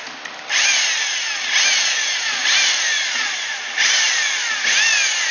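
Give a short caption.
Corded electric drill running beadlock-ring bolts into an ATV wheel, a couple of threads each.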